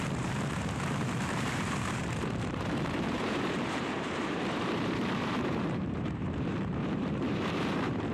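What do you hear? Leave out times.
Jump aircraft engine and door noise heard from inside the cabin, giving way to continuous freefall wind noise buffeting the skydiving camera's microphone.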